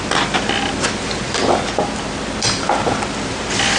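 A page of a hardcover picture book being turned by hand, with soft paper rustles and light clicks. The sharpest click comes about two and a half seconds in.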